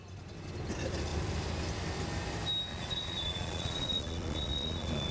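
Auto-rickshaw engine running with road and traffic noise, heard from inside the open cabin. The noise drops sharply at the start and builds back over about a second. From about three seconds in, a high beeping tone sounds in short pulses.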